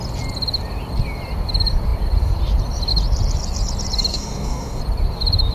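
Crickets chirping faintly outdoors in short pulsed chirps, roughly one a second, over a steady low rumble.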